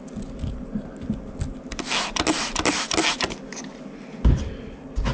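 Paintbrush scrubbing a kart clutch needle bearing in cleaner: a run of short, scratchy brush strokes with light clicks, busiest in the middle. One dull thump comes about four seconds in.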